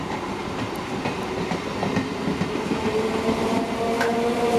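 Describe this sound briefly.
Electric multiple-unit suburban train passing close by on the near track: a steady rumble of wheels on rail, with the motors' whines slowly rising in pitch.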